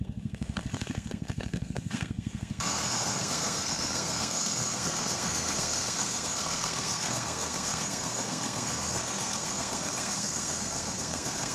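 Helicopter rotor beating in a fast, even chop. About two and a half seconds in it changes abruptly to a loud, steady rush with a high turbine whine from a helicopter running on the ground.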